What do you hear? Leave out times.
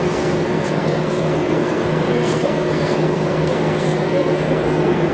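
Steady sports-hall background noise: a constant low hum under an even wash of room noise, with faint scattered clicks.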